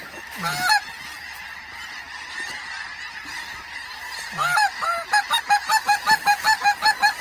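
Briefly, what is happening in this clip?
Snow geese calling.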